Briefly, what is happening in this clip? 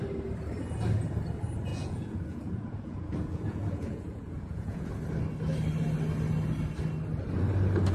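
Street traffic at a bus stop.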